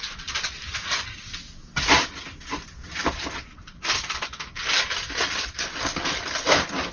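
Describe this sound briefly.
Rustling and crinkling of packaging and household things being handled and sorted in cardboard boxes.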